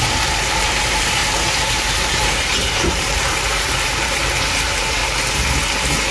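Chicken arrabbiata tomato sauce sizzling steadily in a pot as boiled pasta is tipped in, with a few light knocks.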